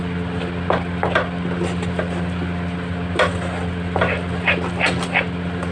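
Wooden spatula stirring a thick paneer and milk-powder mixture in a pan, with scattered soft scrapes and knocks against the pan, over a steady low hum.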